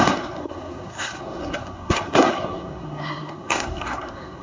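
Stunt scooter hitting asphalt during a heel rewind flat trick attempt. A loud clack comes just after the start and another about two seconds later, with lighter knocks of wheels and deck between.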